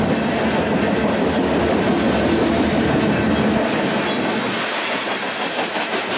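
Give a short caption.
Covered hopper cars of a Union Pacific freight train passing close at over 70 mph: a loud, steady rush of steel wheels running on the rails.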